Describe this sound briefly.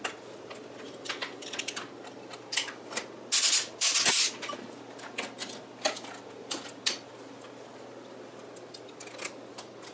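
Scattered sharp metallic clicks and clinks of hand work on aluminium engine baffles.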